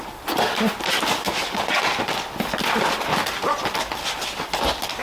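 A quick, irregular run of hand claps and slaps as two people trade an elaborate handshake.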